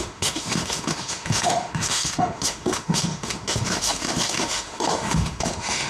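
A spoon or fork stirring a flour batter in a bowl, making irregular quick clicks and taps several times a second as it knocks and scrapes against the bowl's sides.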